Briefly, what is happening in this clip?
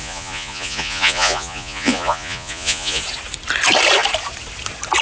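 A hooked fish thrashing in shallow water at the bank, splashing in irregular bursts.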